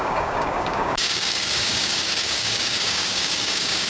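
Steady hiss of rain that turns abruptly brighter and fuller about a second in.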